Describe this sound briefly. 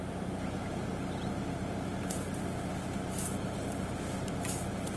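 A vehicle engine idling steadily, a low even hum.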